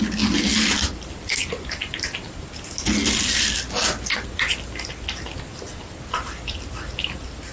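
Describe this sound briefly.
A cat biting and chewing watermelon flesh: irregular wet crunching bites and smacks, coming in short clusters with pauses between them.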